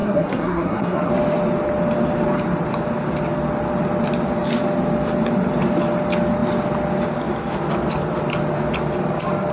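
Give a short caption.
Close-up mouth sounds of someone eating rice and fish curry by hand: irregular wet smacks and clicks of chewing and lips. A steady hum sits underneath.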